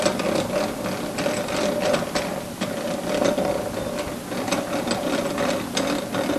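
Three-jaw lathe chuck being wound closed with its chuck key: the scroll turning and the freshly reinstalled jaws sliding in together, a faint, irregular run of small metal clicks and scrapes over a steady hum.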